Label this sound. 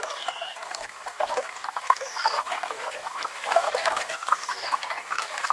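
water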